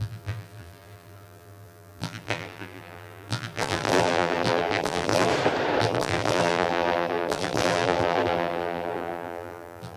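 Consumer firework battery (cake) firing. A few sharp launch pops and bangs come in the first four seconds, then a dense crackling shower with louder reports mixed in takes over, builds through the middle and dies away near the end.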